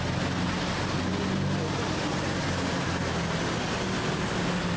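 Steady loud background din with a low, slightly wavering drone underneath.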